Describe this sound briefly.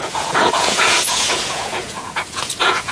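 A small terrier panting quickly and rhythmically, close up, while tugging at a toy.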